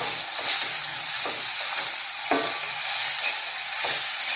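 Chopped vegetables sizzling in oil in a stainless steel pan as a perforated steel spatula stirs them, scraping and knocking against the pan several times.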